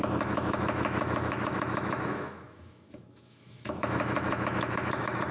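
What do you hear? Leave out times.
Chef's cleaver chopping peppers on a wooden cutting board in scattered sharp knocks.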